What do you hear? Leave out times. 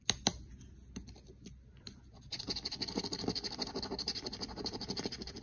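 Lottery scratch-off ticket being scraped.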